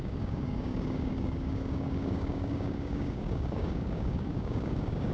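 Harley-Davidson Low Rider S's Milwaukee-Eight 114 V-twin running hard under throttle at highway speed, mixed with heavy wind rush. A steady hum under the noise cuts off about three seconds in.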